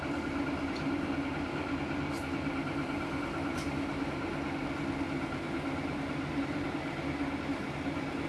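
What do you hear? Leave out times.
Cat 330D L hydraulic excavator working, its diesel engine running steadily under load as it digs and loads dirt into a dump truck. A few faint clicks sound over the engine.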